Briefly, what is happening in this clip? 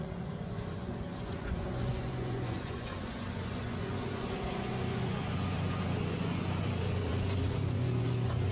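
Toyota Yaris hatchback's engine running at low speed as the car rolls in and parks, with tyre noise on the pavement. It grows louder as the car comes close.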